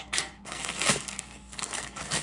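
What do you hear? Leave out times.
Shipping packaging crinkling and rustling as it is opened and the contents are pulled out.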